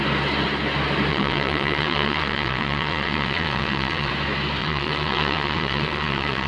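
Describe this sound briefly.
Concrete mixer truck's engine running steadily with its drum turning, and a steady rush of water pouring into the drum's hopper.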